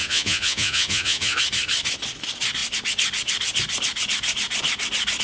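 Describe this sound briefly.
Hand-sanding of the painted motor housing shell.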